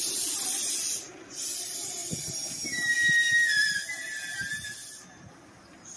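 Meitetsu electric train's air brakes letting out two long bursts of compressed-air hiss. In the second burst a brief brake squeal falls slightly in pitch, with a few low clunks from the train.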